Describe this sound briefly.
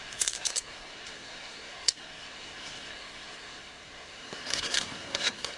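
Dry rice poured into an aluminium mess tin.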